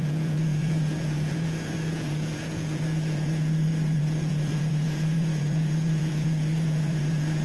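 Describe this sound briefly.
Towing motorboat's engine running at a steady speed, a constant drone, with wind and rushing water.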